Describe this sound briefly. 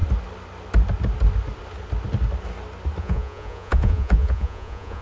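Typing on a computer keyboard: bursts of sharp key clicks with dull low thuds, separated by short pauses.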